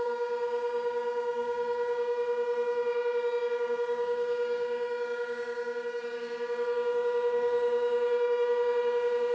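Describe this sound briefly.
Sentry 16V1T-B outdoor warning siren sounding the Alert signal, one steady tone.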